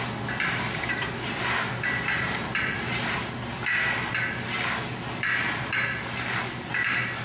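Metal clinking from a cable-pulley gym machine as its cable is pulled in repeated twisting strokes: a dozen or so short, irregular clinks with a brief ring, over a steady low hum.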